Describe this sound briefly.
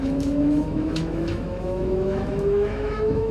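Electric multiple unit's traction motors whining inside the carriage, the pitch rising slowly and steadily as the train accelerates away from a station, over a low rumble from the running gear.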